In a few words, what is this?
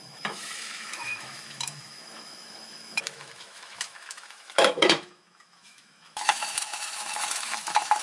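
frying eggs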